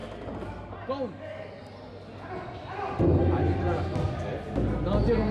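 Sports hall sounds during a basketball game: scattered voices and a few knocks of a basketball bouncing on the hardwood court. A low rumble comes in about halfway through.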